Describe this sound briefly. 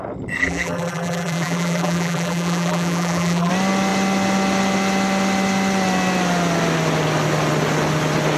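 Paramotor engine in flight, with wind and propeller rush.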